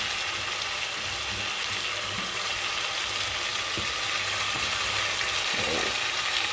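Potatoes, mushrooms and onions frying in a pot with a steady sizzle, broccoli florets just added on top.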